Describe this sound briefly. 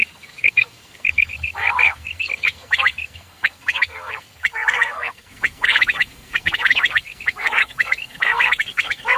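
Caged common quail calling over and over: quick runs of short, high repeated notes alternating with harsher rasping calls. These are decoy calls used to lure wild quail to nets.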